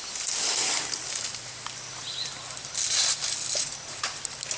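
African elephant giving a low, steady rumble that starts about a second in and lasts some three seconds: a herd communication call, its meaning unknown, from a relaxed cow. Brief rustling of vegetation from the feeding elephants, around three seconds in.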